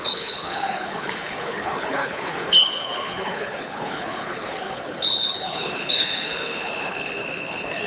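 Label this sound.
whistle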